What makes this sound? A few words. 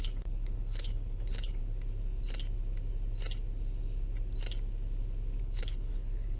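camera shutter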